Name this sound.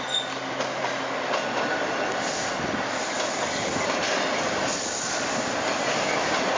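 subway train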